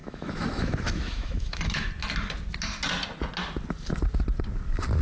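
Irregular clicks, taps and clunks of hand and tool handling around the engine, with low bumps under them, as a gloved hand reaches into the engine bay to turn the engine over by hand.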